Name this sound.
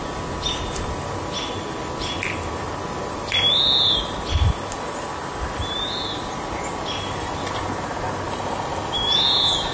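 bird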